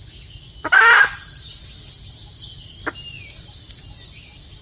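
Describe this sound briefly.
Red junglefowl hen calling.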